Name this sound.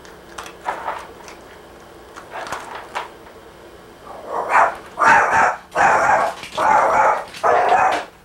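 dog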